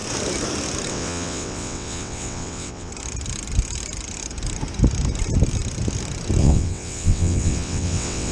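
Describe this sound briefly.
Spinning fishing reel being wound, its gears whirring, over sea surf washing on rocks.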